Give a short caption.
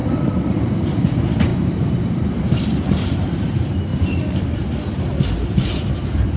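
Container freight train's wagons rolling past steadily: a continuous low rumble with the wheels clacking irregularly over the rail joints.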